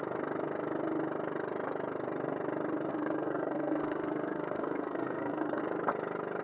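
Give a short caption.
Engine of a motorized outrigger boat running at a steady speed while under way, a constant drone with water and wind noise around it.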